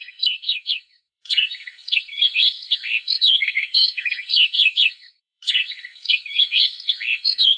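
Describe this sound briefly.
Songbird singing.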